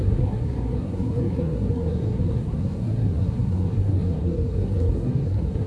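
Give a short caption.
Jet airliner heard from inside the cabin on final approach and landing: steady engine drone with a high hum that drifts slightly lower.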